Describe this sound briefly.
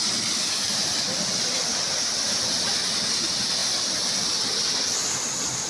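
Mountain waterfall pouring down a rock face and splashing onto stones: a steady, even rush of falling water.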